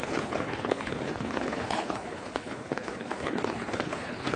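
Many fireworks and firecrackers going off together: a dense, continuous crackle of sharp pops with no let-up.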